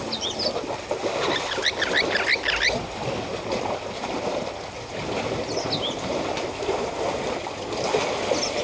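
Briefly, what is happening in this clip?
African bush elephants drinking at a waterhole: water sloshing and splashing around their trunks and feet.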